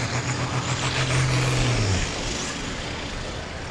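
Hot-farm pulling tractor's diesel engine revving hard while hooked to a pulling sled, its pitch climbing slightly and then dropping back about two seconds in before it settles to a lower, steady note.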